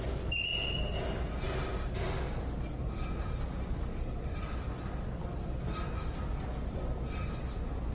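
Hand rasp scraping a plaster positive model in repeated strokes, a global reduction to bring the transfemoral socket model down to its target measurements. About half a second in comes one short, bright metallic clink.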